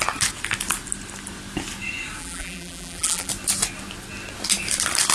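Plastic pocket pages of a trading-card binder being turned by hand, the sleeves crinkling and rustling in short bursts three times: at the start, past three seconds in, and near the end.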